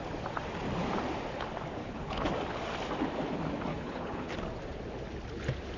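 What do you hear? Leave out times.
Sea surf washing and splashing against jetty rocks, swelling and easing in surges, with wind buffeting the microphone.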